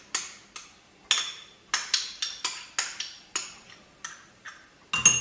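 A metal spoon clinking repeatedly against a glass, about three light strikes a second, as yeast is stirred into water to dissolve it. The clinks are somewhat louder near the end.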